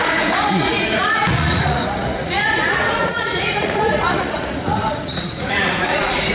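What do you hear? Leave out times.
Basketball game sounds in an echoing school gym: a ball dribbling and bouncing on the hardwood, sneakers squeaking, and players and spectators calling out.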